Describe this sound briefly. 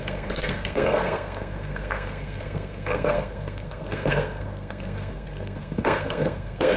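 Large metal spoon stirring thick ground green curry paste into chicken and brinjal in a metal pot, with soft scrapes against the pot.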